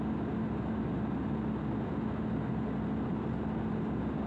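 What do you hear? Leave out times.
Cabin noise of an Airbus A320-family jet airliner in flight, heard at a window seat beside the engine.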